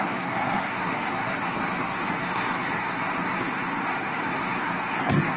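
A car door shut with a single loud thump about five seconds in, over a steady background hiss: the driver's door of a 2010 Roush 427R Mustang closing.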